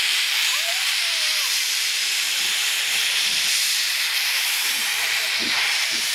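Bagnall saddle-tank steam locomotive blowing steam from its open cylinder drain cocks as it moves off slowly: a steady loud hiss that opens with a brief, louder blast. A few faint low beats come through near the end.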